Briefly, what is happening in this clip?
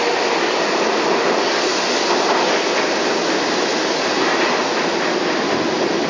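R62A subway train pulling out of an underground station.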